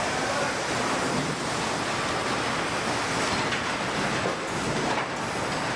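Car assembly plant floor noise: a steady mechanical din from the line and its machinery, with a few scattered clanks and clicks from tools and parts.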